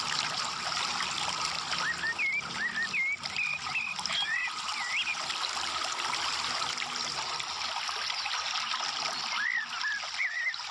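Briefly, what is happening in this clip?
Uncooked rice grains trickling and rustling as they are scooped by hand into a woven palm-leaf ketupat casing, a steady grainy hiss. Short chirps come in four brief clusters.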